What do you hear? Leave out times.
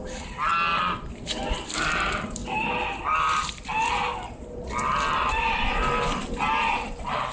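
Domestic fowl calling over and over in runs of short calls with brief pauses between them.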